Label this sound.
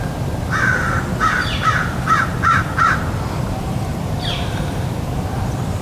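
crow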